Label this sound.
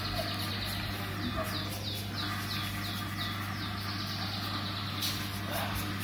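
marker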